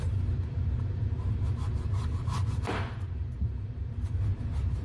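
Chef's knife slicing through kabocha squash and knocking on a wooden cutting board, with one sharp knock about three seconds in, over a steady low hum.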